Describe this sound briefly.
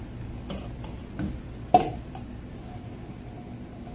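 Perforated steel skimmer clinking against a stainless steel bowl and stockpot while foam is skimmed off simmering broth: about ten irregular metallic taps, several ringing briefly.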